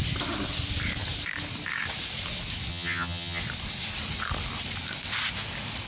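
Boston Terrier puppies sniffing and moving about in grass: a scattered run of short rustles and ticks.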